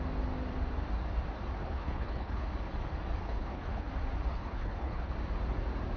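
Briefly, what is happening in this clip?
Vaillant aroTHERM Plus 7 kW air-source heat pump outdoor unit running up close.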